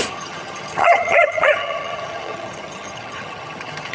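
Dog barking three times in quick succession, about a second in.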